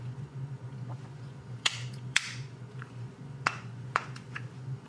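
A handful of sharp clicks and taps from a small glass bottle of etching ground and its screw cap being handled and set down on a tabletop, over a steady low hum.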